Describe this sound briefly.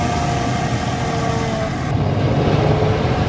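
JCB backhoe loader's diesel engine running steadily, its pitch dipping and rising a little as the loader arm raises the bucket.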